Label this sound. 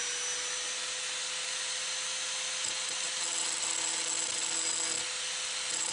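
angle grinder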